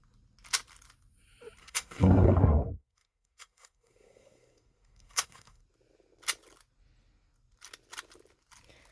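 GAN 12 Maglev magnetic speed cube being turned by hand: scattered sharp plastic clicks as the layers snap into place. A heavier dull thump about two seconds in is the loudest sound.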